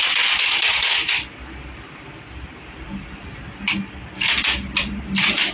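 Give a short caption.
Aerosol gun-cleaning spray hissing in bursts onto a shotgun: one short squirt.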